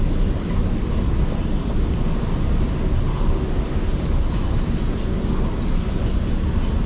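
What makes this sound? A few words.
insects and birds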